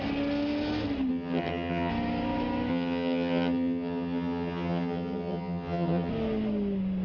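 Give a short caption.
Toyota AE86 Corolla race car's four-cylinder engine heard from inside the cabin under full racing load. It revs up through each gear with a sharp drop in pitch at every upshift, and its pitch steps down under braking between the straights.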